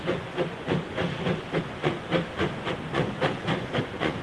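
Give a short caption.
NA class 2-6-2 narrow-gauge steam tank locomotive working a train, its exhaust chuffs quickening and growing louder as it approaches.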